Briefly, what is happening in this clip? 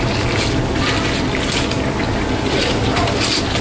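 Fresh curly lettuce leaves rustling and disposable plastic gloves crinkling as the leaves are handled and laid on a plate.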